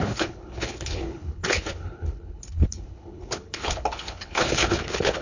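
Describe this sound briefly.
Paper wrapper being peeled off a stick of butter.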